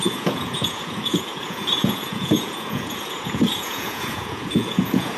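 Footsteps on a wooden plank boardwalk: irregular dull thumps about every half second to a second, over a steady background hiss.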